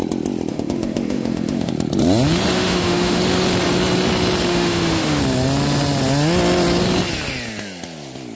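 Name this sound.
chainsaw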